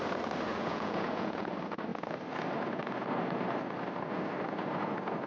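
Wind and road noise rushing over the microphone of a moving motorcycle, full of dense crackling ticks.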